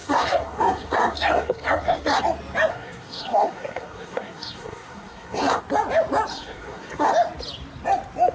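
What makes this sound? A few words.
dog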